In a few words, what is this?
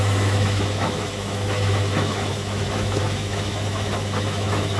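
washing machine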